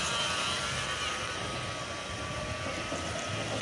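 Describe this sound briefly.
Go-karts running around the track, a steady hum of kart motors with whining tones that rise and fall as karts pass.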